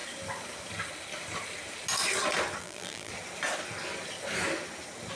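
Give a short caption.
Metal spatula scraping and clinking against a metal kadai at irregular intervals as a watery curry is stirred, over a steady low sizzle and simmer.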